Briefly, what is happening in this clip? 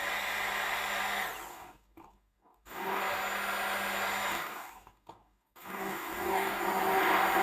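Braun immersion blender whirring in a plastic beaker, emulsifying eggs, lemon juice and sunflower oil into mayonnaise.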